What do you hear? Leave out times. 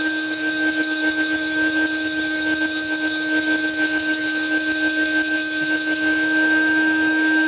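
Small high-speed rotary handpiece running steadily with a burr, a constant whine, as the burr is worked over engraved steel to cut away the background between the scrollwork.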